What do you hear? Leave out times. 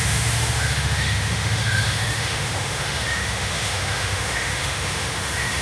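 Outdoor ambience.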